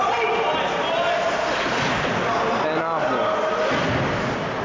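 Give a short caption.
Indistinct voices of players and spectators in an ice rink during a hockey game, with scattered thuds and slams of pucks, sticks and bodies against the boards and glass.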